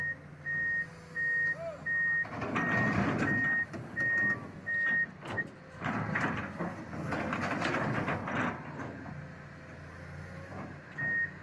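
Komatsu excavator's travel alarm beeping about once a second as the machine moves on a lowboy trailer; it stops about halfway through and starts again near the end. In the middle, a louder stretch of engine noise is heard over and between the beeps.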